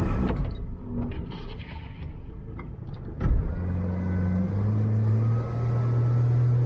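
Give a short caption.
Yamaha 100 hp outboard motor driving a boat.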